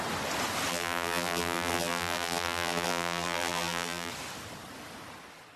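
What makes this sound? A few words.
ocean waves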